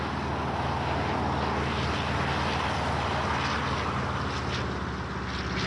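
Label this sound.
propeller airplane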